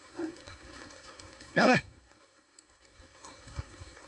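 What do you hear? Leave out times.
Goats calling.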